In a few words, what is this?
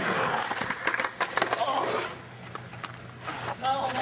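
skateboard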